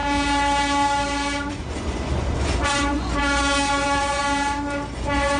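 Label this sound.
train horn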